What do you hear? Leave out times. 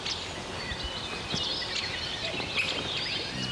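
Many songbirds singing and calling at once: a dense chorus of overlapping chirps and short whistles.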